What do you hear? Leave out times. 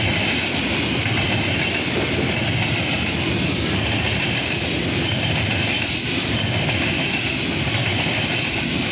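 Freight train of tank cars and covered hoppers rolling past close by: a steady rumble and rattle of steel wheels on the rails.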